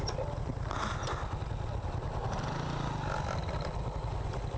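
Motorbike running while ridden over a rough off-road trail: a loud, steady low rumble of engine and riding noise.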